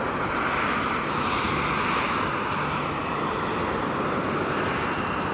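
Harrier jump jet's engine running at high thrust as the jet hovers for a vertical landing, its nozzles pointed at the ground: a steady, even jet noise.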